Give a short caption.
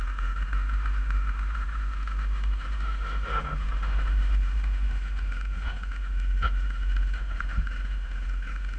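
1971 Thiokol snowcat driving over snow, its engine and tracks running with a steady low rumble and a steady higher whine.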